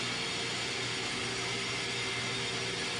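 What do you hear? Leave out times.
Shopsmith Mark V 520 motor driving its bandsaw, the blade cutting a circle through a wooden blank, with a steady motor hum throughout. The motor's tone dips lower a couple of times as the cut goes on.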